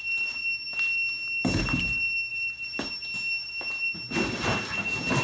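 Klein Tools carbon monoxide meter sounding its alarm, a steady high-pitched tone, set off by a reading of about 1,700 ppm carbon monoxide. Dull thumps from handling or footsteps about one and a half seconds in and again near the end.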